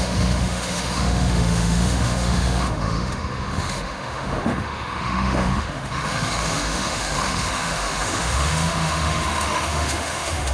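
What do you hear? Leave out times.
Kubota tractor's diesel engine working hard under load as its front blade pushes over and uproots a bush, its pitch rising and falling again and again.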